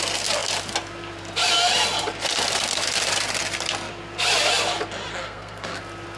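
Malwa 560H harvester with a Log Max 928 head working a felled tree: the machine's engine hums steadily, while branches crackle and snap in about four bursts as the head feeds the stem through its crown and strips the limbs.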